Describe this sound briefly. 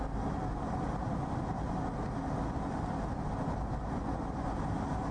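Steady cabin noise of a moving vehicle at speed: engine drone and tyre roar on the road, with a low hum throughout.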